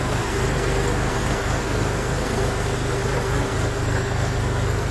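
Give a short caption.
Diesel tractor engine running steadily as the tractor drives along a farm track, heard from the driver's seat close to the engine and exhaust.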